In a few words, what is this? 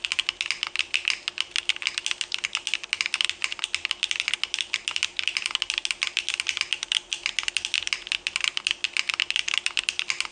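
mechanical keyboard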